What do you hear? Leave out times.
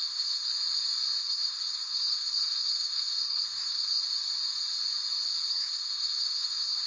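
White noise: a continuous, unchanging hiss, bright and high-pitched, with almost nothing low in it.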